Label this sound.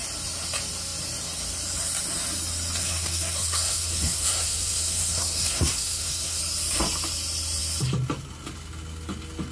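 steam valve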